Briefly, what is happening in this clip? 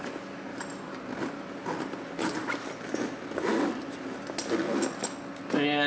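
Zipper and nylon fabric of a soft insulated lunch cooler being handled: scattered short zip strokes and rustles as the pocket is worked.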